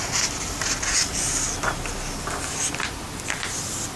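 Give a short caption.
Pages of a stapled comic book being turned and pressed flat by hand.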